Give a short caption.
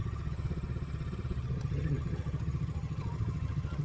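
Motorcycle engine running steadily as the bike is ridden along a road, with a steady low rumble.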